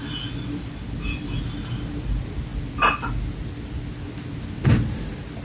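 Plastic weight containers being stacked by hand onto a hanging model-crane load. Faint rustling, then a click about two and a half seconds in and a sharper plastic knock about four and a half seconds in, with a lighter click just after.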